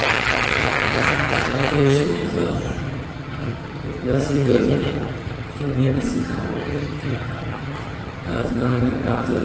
Legislative Yuan, Taiwan - occupied the Legislative Yuan
Student activism, students occupied the Legislative Yuan（Occupied Parliament）